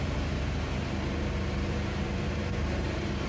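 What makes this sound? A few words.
ambient noise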